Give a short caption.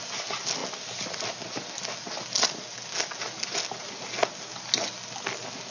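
Pork belly sizzling on a grill plate: a steady frying hiss with frequent sharp crackles and pops.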